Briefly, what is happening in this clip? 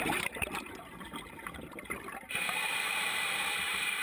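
Scuba diver breathing underwater through a regulator.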